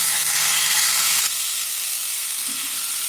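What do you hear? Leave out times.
Beef searing in hot oil in an All-Clad nonstick frying pan on high heat.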